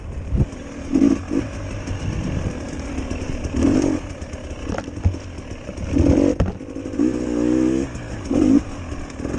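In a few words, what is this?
motorcycle engine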